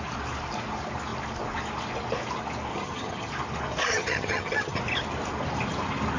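Steady trickle of running water. About four seconds in, a man bursts into a loud, theatrical wailing sob, followed by a few shorter sobs.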